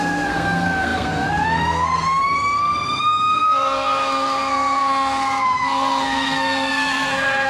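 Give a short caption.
Fire engine siren wailing. Its pitch sweeps up and down several times.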